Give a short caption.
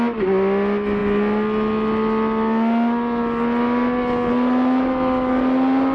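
Yamaha Tracer 900's three-cylinder engine through an Akrapovic full titanium exhaust, heard on board at highway speed.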